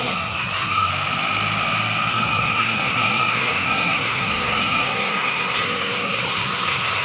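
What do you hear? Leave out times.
Tractor's diesel engine running hard under the load of a trolley piled high with sugarcane, black smoke pouring from the exhaust.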